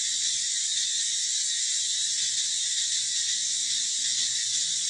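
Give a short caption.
Steady high-pitched drone of an insect chorus in the forest, holding an even level without a break.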